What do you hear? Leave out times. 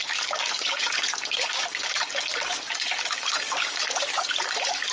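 Water trickling and splashing steadily at the surface of a garden fish pond.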